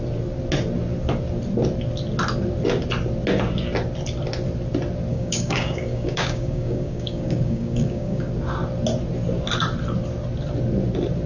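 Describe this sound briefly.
Close-up chewing of tanghulu.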